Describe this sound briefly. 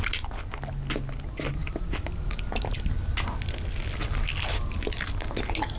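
Close-miked chewing of takoyaki: a dense, continuous stream of wet mouth clicks and soft crunches as the balls are bitten and chewed.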